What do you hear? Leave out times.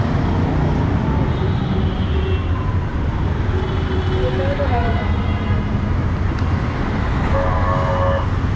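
Busy city street traffic: a steady rumble of engines and tyres.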